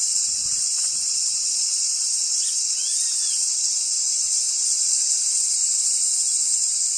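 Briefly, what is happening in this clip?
Steady, high-pitched drone of insects in a summer forest, with a few faint rising-and-falling whistled calls of a grey-faced buzzard scattered through it.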